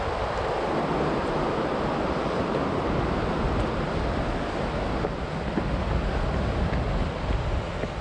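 Steady rush of a river running beneath a bridge, with wind buffeting the microphone.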